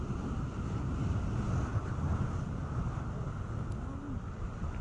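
Surf breaking and washing over the rocks of a jetty, with wind rumbling on the microphone.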